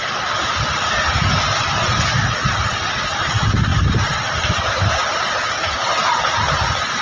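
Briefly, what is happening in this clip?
Cyclone wind and heavy rain.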